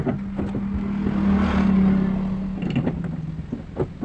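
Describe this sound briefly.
A handheld power tool's motor running in three long bursts with short pauses between them, its pitch wavering as it works under load.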